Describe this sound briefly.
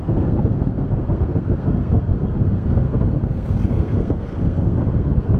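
Wind buffeting the microphone over the rumble of a moving vehicle on the road, loud and steady.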